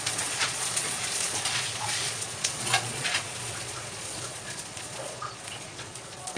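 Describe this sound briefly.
Beaten egg frying in hot oil on a flat tawa griddle, a crackling sizzle that starts as the egg is poured on and slowly fades.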